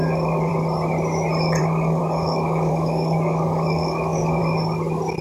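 A steady low hum with a fainter high-pitched whine above it.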